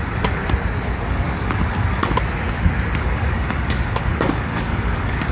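Tennis ball being hit by rackets and bouncing on the court during a rally, heard as a series of sharp pops at uneven intervals. The loudest pops come about two seconds in and again about four and a half seconds in, over a steady low background rumble.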